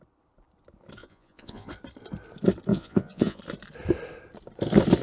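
Rigged soft-plastic pike lures being handled: metal leaders, swivels and treble hooks clink and rustle in a string of small irregular clicks. The clicks begin about half a second in, after a near-silent start.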